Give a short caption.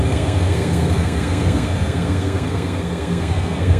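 A steady low rumbling drone that swells and eases slightly.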